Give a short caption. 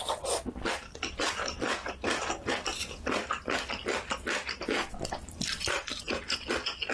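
Close-miked crunching and chewing of crisp spicy pickled radish chunks, a rapid run of crisp crunches.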